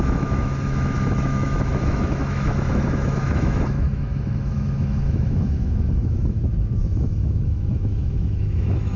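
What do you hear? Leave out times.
Snowmobile engine running steadily at travelling speed, with wind rushing over the microphone.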